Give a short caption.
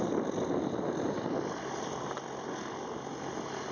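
Cessna Caravan single-engine turboprop landing and rolling out on grass, its engine a steady drone under a rough, noisy rush.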